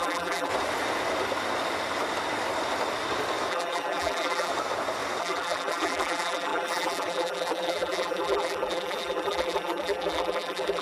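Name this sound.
drilling rig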